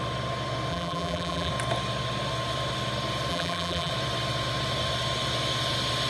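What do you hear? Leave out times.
Steady machine hum and hiss, like a running fan.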